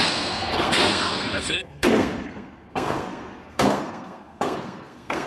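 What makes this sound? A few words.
revolver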